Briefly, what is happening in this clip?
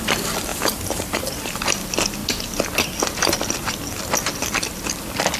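Close-miked eating of a homemade shawarma: bites into the wrap and chewing, with many small irregular crunches and wet mouth clicks.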